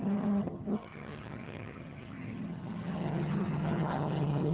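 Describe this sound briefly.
Rally car engines revving hard and changing gear as cars race past one after another on a tarmac stage, the note rising and dropping repeatedly.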